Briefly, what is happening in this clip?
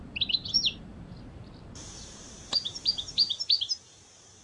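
European goldfinches calling: short bouts of quick, high twittering chirps, about seven in all.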